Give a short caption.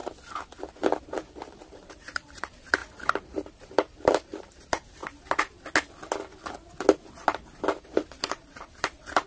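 Close-up crunching of a clay pot being bitten and chewed.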